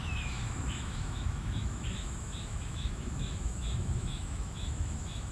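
Insects drone steadily at a high pitch. Two short falling whistles come at the very start, then a run of short chirps, a little over two a second, from about half a second in. A low rumble sits underneath.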